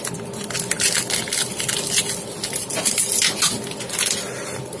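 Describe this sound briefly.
Hands handling a taped bundle of refrigerator wiring.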